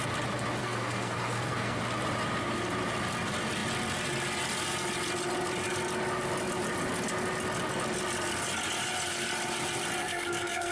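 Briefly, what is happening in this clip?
A 150 hp farm tractor's engine running under load while its PTO drives a MeriCrusher MJH-1.2 STG stump crusher, the rotor running steadily and grinding stumps and soil into mulch.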